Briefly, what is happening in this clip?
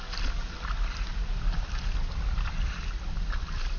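Kayak paddle strokes on flat river water: irregular light splashes and drips from the blades, with wind rumbling steadily on the action camera's microphone.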